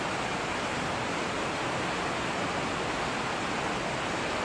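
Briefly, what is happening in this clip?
Steady rushing of the fast-flowing Wind River, the river running high and raging.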